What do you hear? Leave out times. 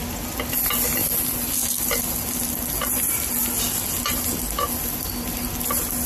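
Silkworm pupae and pork belly sizzling on a hot griddle plate, with steel chopsticks and a metal spoon tapping and scraping on the plate as the pupae are turned and scooped.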